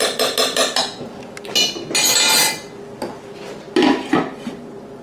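A metal serving spoon tapped about five times in quick succession against the slow cooker crock, then a clattering scrape. About four seconds in, the glass lid is set down on the crock with a clunk and a few smaller knocks.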